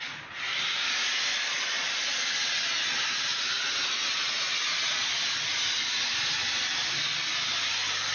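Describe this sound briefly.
High-pressure washer jet spraying onto a car's air-conditioning condenser.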